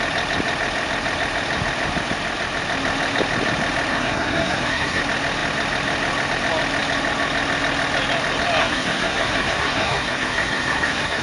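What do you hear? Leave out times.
Diesel engine of a Grove mobile crane running steadily while it lifts a precast concrete stair flight.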